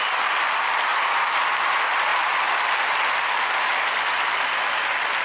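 A crowd applauding steadily, with a few faint whistles.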